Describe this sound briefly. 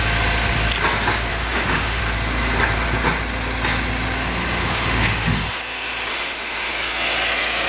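Hitachi crawler excavator's diesel engine working hard as its bucket pushes over and uproots an oil palm.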